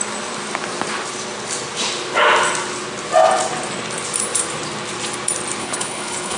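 A dog barks twice, about a second apart, a little under two and a half seconds in.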